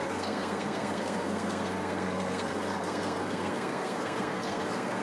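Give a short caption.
Aquarium air stones bubbling, the bubbles breaking at the water surface in a steady fizz of small pops and drips, over a steady low hum from the tank's pumps.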